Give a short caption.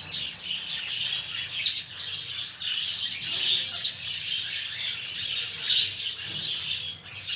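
A cage of small parrots (lovebirds, an Indian ringneck parakeet and a cockatiel) chirping and chattering without pause: a dense, high-pitched twittering that rises and falls constantly.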